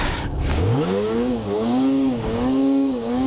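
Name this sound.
snowmobile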